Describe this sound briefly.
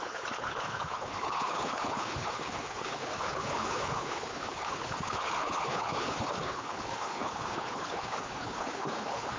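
Lake water lapping faintly against ice-covered shoreline rocks.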